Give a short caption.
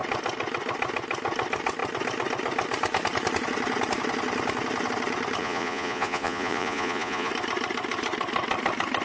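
Small motor of a miniature model engine running with a loud, fast rattling buzz, driving a string belt to a miniature water pump.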